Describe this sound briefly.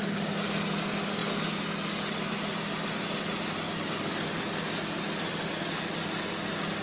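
John Deere 9770 STS combine harvester running steadily while harvesting faba beans.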